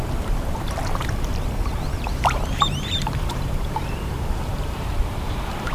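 Water lapping and sloshing over a steady low rumble, with birds chirping faintly a few times around the middle.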